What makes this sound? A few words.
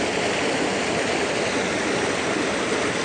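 stream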